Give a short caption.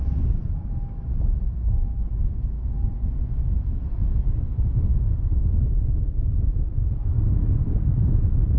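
Car driving on city streets.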